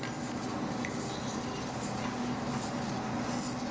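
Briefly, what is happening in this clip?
DoAll vertical bandsaw cutting slots into a thick aluminum disc.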